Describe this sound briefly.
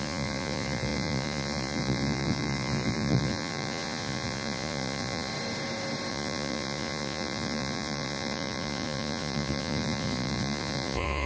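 Rollback car hauler running with a steady mechanical whine while its hydraulic bed is tilted to unload a pickup.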